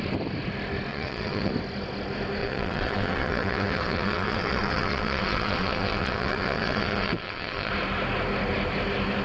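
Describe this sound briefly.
A boat engine running steadily with a low, even hum, over a rush of water and wind noise.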